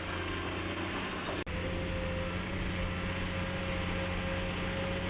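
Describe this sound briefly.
Komatsu PC210 hydraulic excavator's diesel engine running steadily under working load, with scattered knocks and clunks of the bucket working rock and soil.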